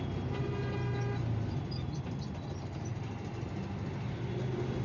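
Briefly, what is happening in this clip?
Road traffic heard from a moving vehicle.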